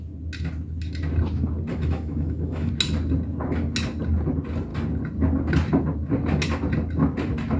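BEKO WTK104121W front-loading washing machine tumbling wet laundry in its drum: a steady low motor hum under the slosh of water and clothes, with two sharp clicks about a second apart near the middle.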